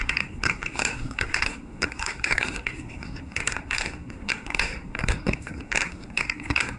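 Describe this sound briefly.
Dense, irregular plastic clicking and clacking from a jointed rainbow fidget slug toy, its segments knocking together as it is flexed and twisted in the hands, with a few short pauses.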